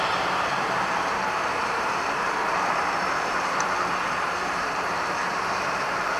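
Electric go-kart driving at speed on a concrete track, heard from on board. There is a steady rush of tyre and wind noise with a faint motor hum underneath.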